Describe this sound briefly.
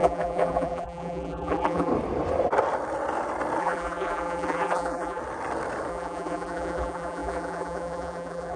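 Bicycles rolling over asphalt.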